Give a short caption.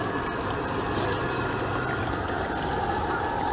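A G-scale model train rolling steadily across a wooden trestle over a small garden stream, blended with the stream's steady trickle over the rocks.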